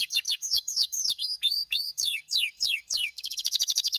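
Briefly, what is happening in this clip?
Domestic canary singing without pause: long rapid trills of repeated notes, many of them quick downward sweeps.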